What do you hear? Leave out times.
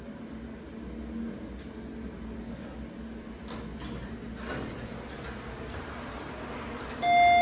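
Hydraulic passenger elevator car in travel, a steady low hum of the running machinery.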